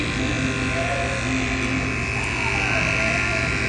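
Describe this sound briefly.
Cordless electric pet grooming clipper running with a steady, even buzz.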